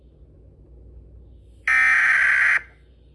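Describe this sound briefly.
Emergency Alert System tones.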